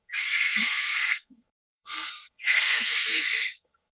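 A woman breathing deeply and audibly while holding a curled-up back stretch: two long, hissy breaths of about a second each, with a short breath between them.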